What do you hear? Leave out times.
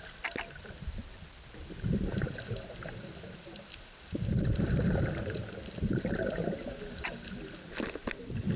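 Underwater water noise heard through a submerged camera.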